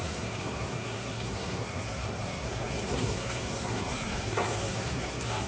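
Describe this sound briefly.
Water running and trickling steadily, with a few short knocks scattered through it.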